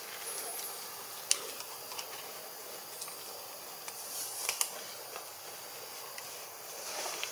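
Steady high hiss of outdoor background ambience with a few sharp clicks and ticks, the loudest about one and a half seconds in and again near five seconds.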